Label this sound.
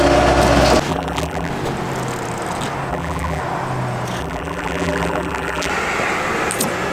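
engine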